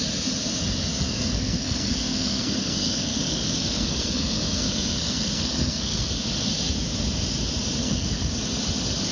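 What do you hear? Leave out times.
Convair 580's Allison turboprop engines running steadily on the ground, a constant high turbine whine over a low rumble.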